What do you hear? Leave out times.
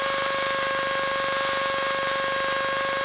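Steady electrical hum: one mid-pitched tone with fainter higher overtones over a faint hiss, unchanging, as heard on an aircraft intercom or headset audio feed. No plain engine sound stands out.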